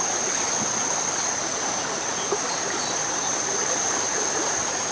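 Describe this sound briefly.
Forest ambience: an insect's continuous high, thin trill that breaks off briefly a few times, over a steady rushing hiss, with faint short chirps scattered through it.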